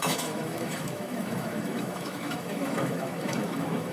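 Cooked rice tipped from a tray onto a hot teppanyaki griddle: one sharp knock just after the start, then the rice sizzling steadily on the steel plate, with a few faint clinks.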